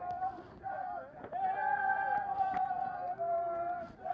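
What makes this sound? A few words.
cheering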